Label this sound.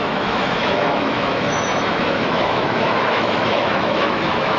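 aircraft engine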